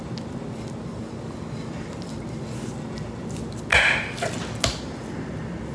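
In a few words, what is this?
cutting board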